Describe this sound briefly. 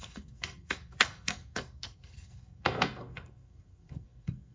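A deck of tarot cards being shuffled by hand.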